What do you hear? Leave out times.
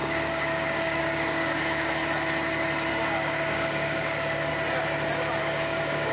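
Heavy truck engine idling steadily, with a constant whine over its low hum.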